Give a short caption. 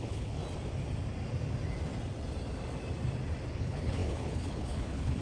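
Autorack freight cars rolling past: a steady low rumble of steel wheels on the rails.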